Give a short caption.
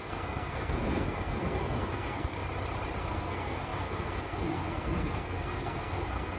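KiHa 185 diesel railcar idling at a standstill: a steady low engine hum.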